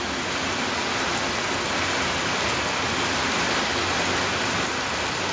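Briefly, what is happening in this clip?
Loaded open-top rock cars of a freight train rolling past: a steady rush of steel wheels on rail.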